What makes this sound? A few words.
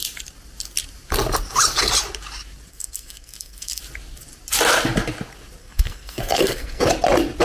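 candy wrapper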